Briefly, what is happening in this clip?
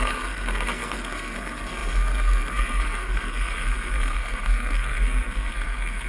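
Wind buffeting the microphone of a helmet-mounted camera while a drift trike rolls fast down a paved road, with a steady rumble of its wheels on the asphalt.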